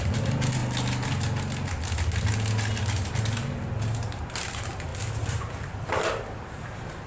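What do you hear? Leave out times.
Metal spoon clicking and scraping against a steel bowl as spices are stirred into a dry pakora mix.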